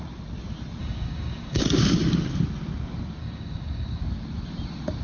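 A single sharp shot-like bang about two seconds in, typical of a blank fired as a retrieve signal in gun-dog training, with a short echo trailing off over the next second.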